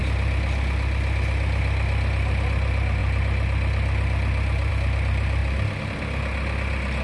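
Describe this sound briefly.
JCB 3DX backhoe loader's diesel engine running steadily under load as the backhoe arm lifts palm trees off a truck.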